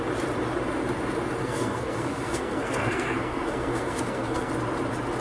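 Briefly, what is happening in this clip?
Steady low hum throughout, with faint crinkles and ticks of a cardboard box and its plastic-wrapped insert being handled and pulled apart.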